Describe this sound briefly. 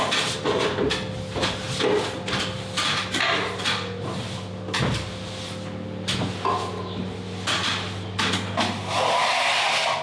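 Plaster being worked with a steel trowel.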